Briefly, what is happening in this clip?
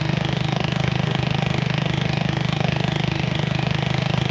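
Small boat engine running steadily at cruising speed, propelling a narrow boat through the water, with a constant low drone that does not change in pitch.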